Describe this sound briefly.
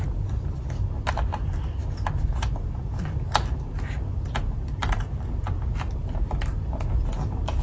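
Irregular small clicks and ticks of a precision screwdriver and small screws against the plastic bottom case of a Lenovo ThinkPad T60 laptop as the screws are worked out and picked loose, over a low steady rumble.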